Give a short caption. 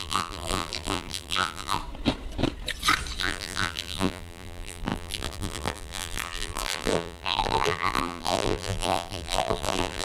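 Ice being bitten and chewed close to the microphone: a rapid, irregular run of crisp crunches that goes on with only brief pauses.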